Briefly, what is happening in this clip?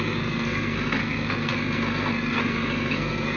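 Ford 6550 backhoe loader's diesel engine running steadily under work.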